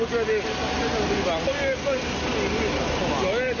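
Raised human voices over a steady low rumble of a running vehicle engine, in noisy on-location audio.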